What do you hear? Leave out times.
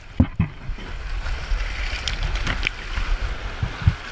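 Sea water sloshing and splashing around rocks close to the microphone, with scattered sharp knocks.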